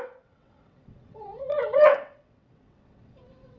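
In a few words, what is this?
dog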